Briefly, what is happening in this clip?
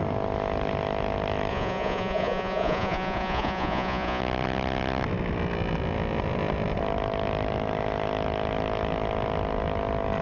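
Minibike's Honda GX160 single-cylinder four-stroke engine running hard at high, steady revs at speed.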